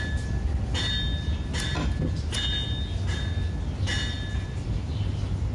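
A hand-held lighter being struck over and over, about six sharp clicks at uneven spacing, most with a brief metallic ring, as it is worked to light.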